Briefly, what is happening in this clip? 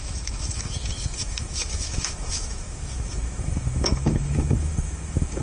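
Scattered light clicks and taps of a cordless drill being handled as a bit is fitted and the drill is set in place.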